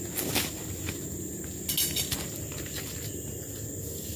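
Footsteps on a dry forest path: a few scattered crunches and snaps of dry leaves and twigs, the loudest about two seconds in, over a steady high-pitched insect hum.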